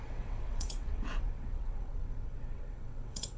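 A few scattered single clicks of a computer mouse button, over a low steady hum.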